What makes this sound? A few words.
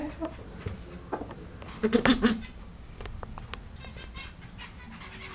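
pigeon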